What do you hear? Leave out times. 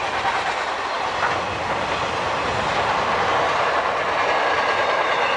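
Freight train of double-stacked containers rolling steadily past, the cars and wheels making a continuous loud rattle on the rails.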